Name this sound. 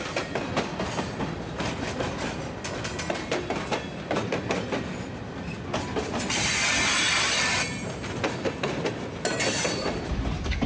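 freight train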